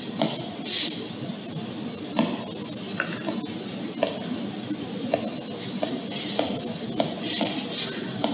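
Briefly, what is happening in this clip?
Stylus tip tapping and dragging on an iPad's glass screen.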